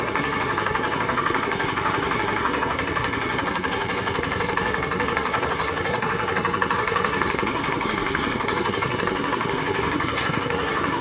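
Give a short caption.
Engine-driven pump of a geotechnical boring rig running steadily with a rapid, even 'dadada' pulse.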